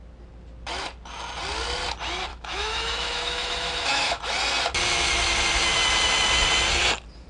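Cordless drill boring pinholes into a wooden lure body: several short runs, the motor whining up to speed each time, then a steady run of about two seconds that cuts off suddenly.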